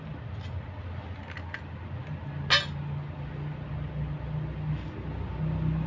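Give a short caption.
Small metal nuts clinking as they are handled at the crankcase's steel cylinder studs.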